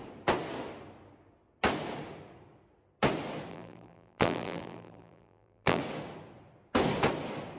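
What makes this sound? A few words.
gunshot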